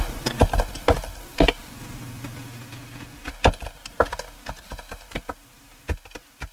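Computer keyboard typing: a quick run of key clicks at the start, then single keystrokes scattered about half a second to a second apart as a short terminal command is typed. A faint low hum underneath stops about three seconds in.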